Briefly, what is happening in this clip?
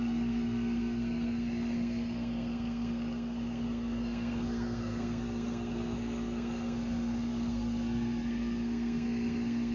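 A steady machine hum that does not change: one low tone and a fainter higher one over a low rumble.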